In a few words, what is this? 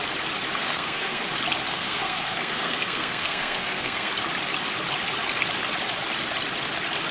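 creek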